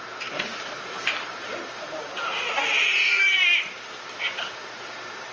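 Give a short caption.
Newborn baby crying: two long, high, wavering cries.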